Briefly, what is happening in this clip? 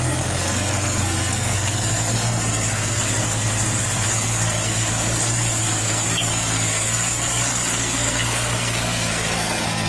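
Diesel truck engine idling steadily, the engine sound given to a model Mitsubishi Canter dump truck, with a thin high whine over most of it.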